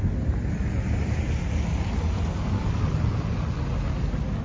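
Wind buffeting the microphone in a choppy low rumble, over a steady hiss of car traffic driving past on a snowy, slushy road. The traffic swells briefly about a second in.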